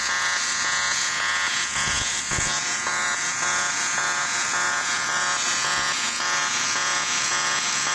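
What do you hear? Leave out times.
Automatic TIG welding arc running on an aluminum cylinder's circular end-cap seam: a steady electric buzz.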